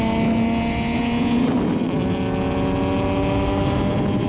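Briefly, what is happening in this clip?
Yamaha R1 RN22 crossplane inline-four sportbike engine running under load at road speed, heard onboard. The engine note climbs as the bike accelerates.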